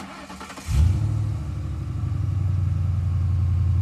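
Ford Crown Victoria Police Interceptor's 4.6-litre V8, fitted with headers and a cold air intake, started by push button: a brief crank, catching about a second in, loudest as it catches, then settling into a steady idle.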